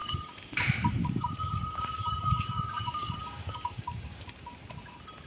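Small livestock bells on a flock of goats and sheep clinking faintly and irregularly as the animals move, over a low rustle.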